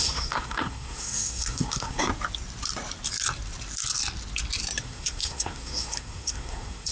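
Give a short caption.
Dog chewing and crunching dried salmon treats, with irregular crisp crunches and bites.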